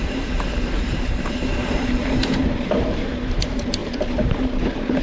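Mountain bike rolling along a dirt trail: steady tyre and wind rumble on the bike-mounted camera's microphone, with a few sharp clicks and rattles from about two and a half to four seconds in.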